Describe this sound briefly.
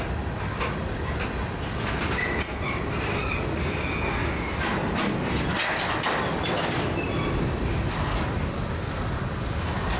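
Freight cars rolling past close by: a steady rumble with wheels clattering over the rail joints.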